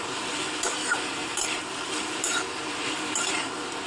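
Spatula stirring and scraping vegetables and spice paste frying in a pan, with a steady sizzle and a sharp knock of the spatula on the pan roughly every second.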